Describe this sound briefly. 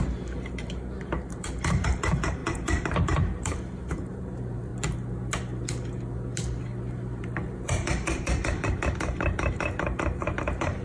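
Plastic chopsticks whisking a thin crepe batter in a glass bowl, tapping rapidly against the glass.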